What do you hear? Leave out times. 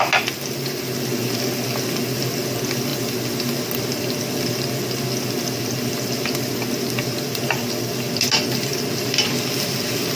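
Chopped onions sizzling as they sauté in a stainless steel pot, stirred with a wooden spatula that knocks against the pot now and then with sharp clicks. A steady low hum runs underneath.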